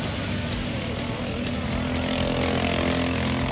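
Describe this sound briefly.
Racing go-kart engine running at speed, a loud steady buzz whose pitch rises and falls a little with the throttle through the corners.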